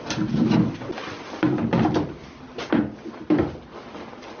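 Irregular knocks and clatters of wood and a wire-mesh gate in a goat pen, with a few sharp single knocks from about one and a half seconds in.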